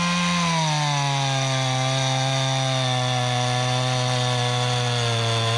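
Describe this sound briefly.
Two-stroke chainsaw held at full throttle cutting through a hedge stem near its base, its pitch wavering as the chain bites.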